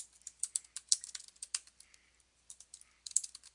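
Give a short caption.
Typing on a computer keyboard.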